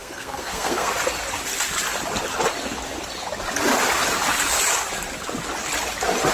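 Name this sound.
wading elephant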